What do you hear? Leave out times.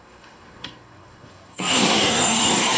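Cordless drill boring holes into a plastic fuel tank, with a steady high motor whine.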